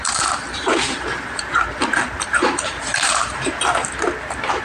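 Crunching and chewing of crispy fried chicken skin: a string of short, sharp cracks, loudest just after the start and again about three seconds in.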